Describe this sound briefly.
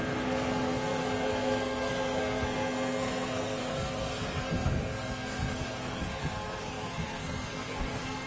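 Engine-driven blower of a jeep-mounted pesticide mist sprayer running steadily, a constant drone at one unchanging pitch, mixed with the jeep driving slowly over rough ground.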